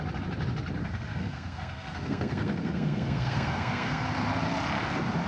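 Golf cart's small engine running as the cart drives past, a steady drone that grows louder and brighter about two and a half seconds in as it comes close.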